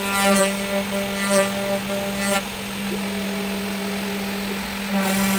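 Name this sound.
CNC router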